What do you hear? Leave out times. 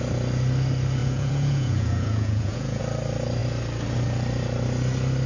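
Arctic Cat 400 4x4 ATV's single-cylinder four-stroke engine running steadily under load as the quad crawls along in low range.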